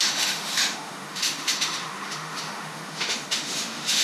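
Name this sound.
rod rest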